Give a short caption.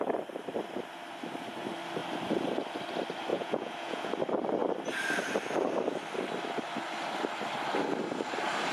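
Heavy road-train trucks driving by.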